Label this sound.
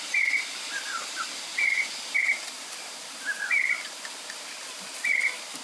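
bird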